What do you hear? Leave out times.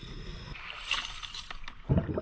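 Scuba diver breathing through a regulator underwater.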